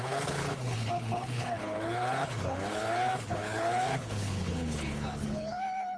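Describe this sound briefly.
Turbocharged, bridgeport-ported 20B three-rotor rotary engine in a first-generation RX-7, heard from inside the cabin, pulling hard: its pitch climbs and drops back again and again as it runs up through the gears.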